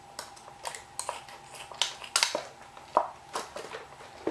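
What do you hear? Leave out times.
Scissors snipping through a thick, dense rubber bellows boot.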